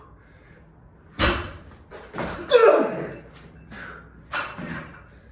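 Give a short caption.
Hard, gasping breaths of a lifter recovering between heavy barbell attempts.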